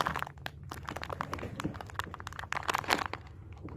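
Clear plastic squishy packaging bag crinkling as hands handle the foam bun inside it: an irregular run of crackles that thins out near the end.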